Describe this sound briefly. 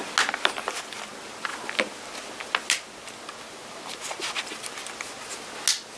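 Hard plastic clicks, taps and light scrapes from handling a smartphone's plastic back cover and parts on a table: a dozen or so sharp clicks spread irregularly.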